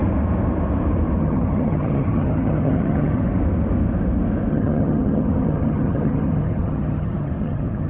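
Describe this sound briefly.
Boeing 737 twin jet engines at takeoff power through the takeoff roll and lift-off.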